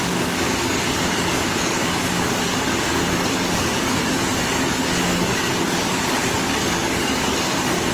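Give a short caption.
Corn mill machinery running steadily while grinding corn: a loud, even mechanical din with a low hum underneath.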